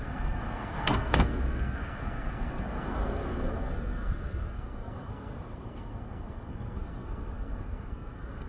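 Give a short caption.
City street traffic: a steady low rumble of passing vehicles.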